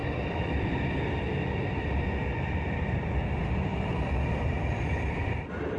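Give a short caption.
A CR400AF Fuxing high-speed electric train running past the platform: a steady rush of wheel, rail and air noise.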